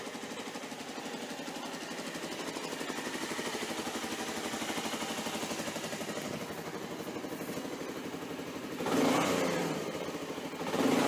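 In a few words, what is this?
scooter engine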